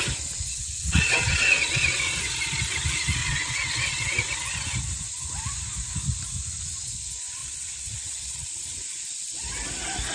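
Redcat Gen 7 RC rock crawler's electric motor and gears whining, the pitch wavering up and down with the throttle and fading about halfway through. Irregular low rumbling runs underneath.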